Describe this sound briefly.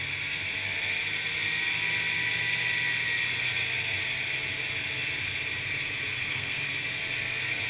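Polaris Indy snowmobile's two-stroke engine running at trail speed while riding. Its pitch rises and falls as the throttle changes, over a steady hiss from the moving sled.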